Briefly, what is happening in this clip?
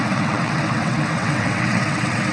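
Eurocopter AS332 Super Puma helicopter running on the ground with its rotor turning.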